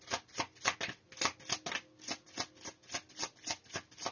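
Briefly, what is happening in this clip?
Deck of oracle cards being shuffled by hand.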